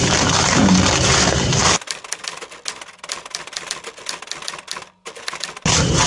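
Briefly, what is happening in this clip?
Paper-and-tape wrapping being torn and peeled off a long parcel.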